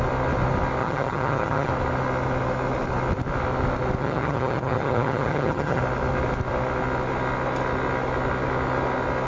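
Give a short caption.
Small motor scooter engine running steadily at cruising speed, with road and wind noise.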